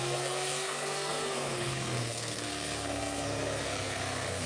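Lifted mud truck's engine revving hard and held at high revs as the truck drives through a mud hole. The pitch climbs at the start, sags briefly about two seconds in, then holds steady.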